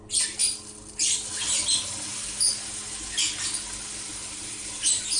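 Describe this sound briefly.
Small electric blower fan of a seed-hull winnower running with a steady hum.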